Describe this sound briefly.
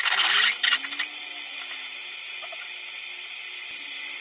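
Metal parts being handled at a bench vise: scattered light clicks and taps of metal on metal over a steady hiss.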